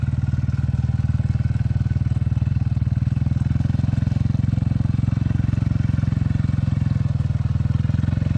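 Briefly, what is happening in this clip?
ATV engine running hard in deep mud.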